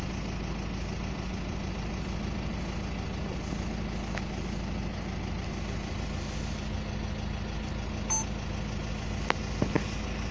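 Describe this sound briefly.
Vehicle engine and road noise heard from inside the cabin in slow traffic, a steady low hum.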